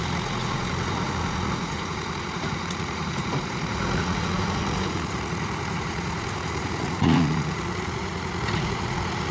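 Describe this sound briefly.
Diesel engines of a Swaraj tractor and a JCB backhoe loader running steadily, the tractor under heavy load pulling a sand-laden trolley through soft sand. Several short sharp knocks sound over the engines.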